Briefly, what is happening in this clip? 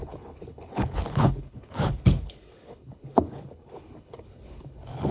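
Carpet wall trimmer pushed along the foot of a wall, cutting the carpet's edge, in repeated scraping strokes with knocks.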